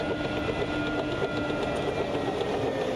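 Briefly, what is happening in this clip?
M1 Abrams tank's gas turbine engine running as the tank drives past, a whine with several tones sliding up and down in pitch over the clank and rumble of its tracks.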